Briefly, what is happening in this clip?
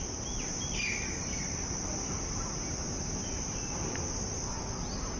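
Steady high-pitched insect drone.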